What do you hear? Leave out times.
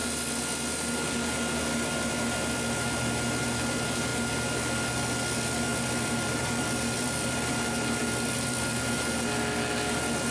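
Steady electrical hum and buzz of a TIG welding setup on aluminum, with the machine running while the arc is struck and paused.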